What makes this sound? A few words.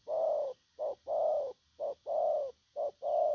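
dove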